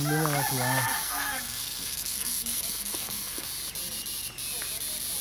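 Steady high buzz of cicadas in the trees. A loud, drawn-out pitched call rises over it near the start and lasts about a second and a half.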